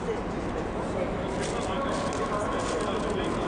Frankfurt (Main) Hauptbahnhof, Gleiszugang - 27. März 2020 Gleiszugang
The station is not very busy. Some workers of Deutsche Bahn are discussing stuff, there seems not much to do. People pass by, a beggar is asking for money, trains are arriving and leaving. The pigeons are still there and people - but only once - run to catch a train. But again it is quite quiet.
Hessen, Deutschland